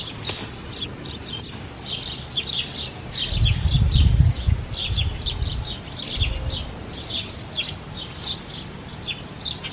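Songbirds chirping and calling, many short high notes throughout. A low rumble about three and a half seconds in, and a smaller one near six and a half seconds, is the loudest sound.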